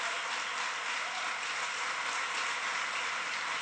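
Audience applauding steadily, a dense even clatter of many hands.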